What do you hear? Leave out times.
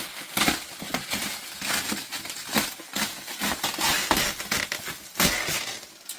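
Plastic stretch wrap being cut, torn and pulled off a pallet of boxes: dense crinkling and crackling, with a few louder crackles.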